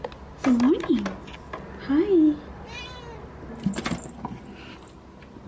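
Tabby cat meowing twice, with calls that rise and fall, followed by a brief high squeak and a few sharp clicks.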